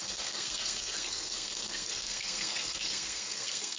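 Kitchen tap running in a steady stream, shut off near the end.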